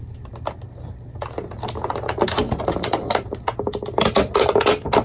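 Clear plastic bag crinkling and crackling as it is handled and pulled open: a few scattered crackles at first, growing denser and louder from about halfway through.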